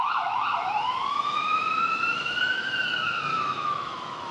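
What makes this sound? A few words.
siren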